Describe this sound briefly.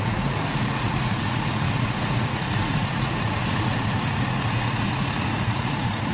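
Fire engine's diesel engine idling close by, a loud steady low running sound.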